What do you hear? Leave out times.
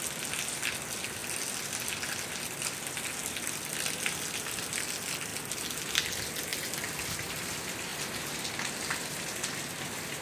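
Heavy rain pouring down steadily: an even hiss of rainfall with many small sharp drop hits through it.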